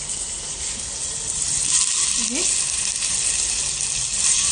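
Raw minced-meat kofta frying in hot oil in a frying pan: a steady sizzle that grows louder about two seconds in, as more kofta fingers go into the pan.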